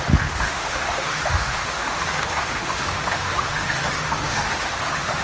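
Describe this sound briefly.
Shallow river running over stones: a steady rushing hiss. Underneath is a low rumble.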